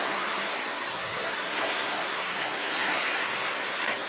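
Steady wash of small waves on a stony beach, with one short click about four seconds in.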